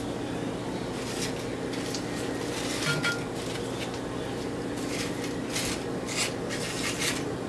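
Serving tongs clinking and scraping in a glass bowl of ceviche, with one sharp ringing clink a little over two and a half seconds in. This is followed by several short crisp rustles as fried plantain chips are handled.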